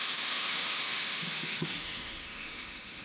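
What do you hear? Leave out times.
Whisked buttermilk pouring into a steel kadai of hot fried masala, hissing loudly as it hits the pan and dying away steadily as the liquid covers the masala.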